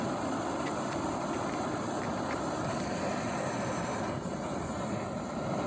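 BRS titanium canister stove burning under a lidded pot: a steady, loud gas-burner roar that eases a little about two-thirds of the way through.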